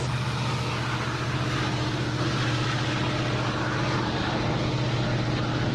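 Union Pacific diesel locomotive engines running with a steady, loud low drone and a constant hum.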